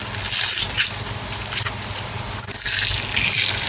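Activated no-glue slime made from peel-off face mask and borax being squeezed and stretched in the hands, giving faint, irregular crackling and squishing sounds, the weird sound this slime makes once it is activated.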